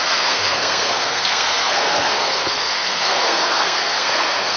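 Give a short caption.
Water in a polar bear's pool sloshing and splashing as the bear swims, under a steady high-pitched hiss.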